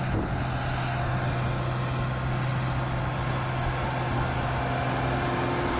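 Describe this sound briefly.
Tractor engine running hard and steady under load, dragging a weighted pulling sled, with a steady high whine over the engine note.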